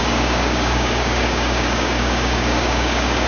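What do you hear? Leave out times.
Dash 8-200's twin Pratt & Whitney Canada PW123 turboprops and propellers droning steadily in flight, heard from inside the cockpit: a rushing noise over several low steady hum tones. The low hum shifts slightly a few times.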